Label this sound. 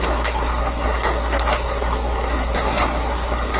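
sewing machine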